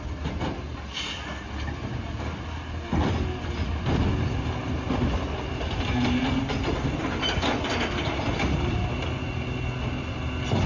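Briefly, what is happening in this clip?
CNG Peterbilt 320 automated side-loader garbage truck running as it drives up and pulls in.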